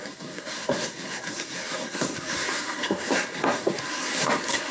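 Hands working open the front flap of a large white cardboard box: cardboard rubbing and scraping, with a handful of sharp taps and knocks, the loudest about three and a half seconds in.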